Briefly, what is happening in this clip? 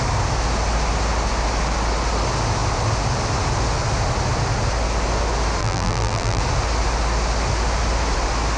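Steady roar of airflow and the Maule M5-180C's engine and propeller in flight, heard through a camera mounted outside on the wing. Wind buffets the microphone in low rumbling gusts that come and go.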